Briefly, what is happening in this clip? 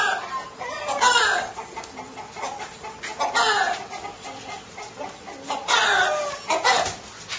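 Roosters clucking and calling.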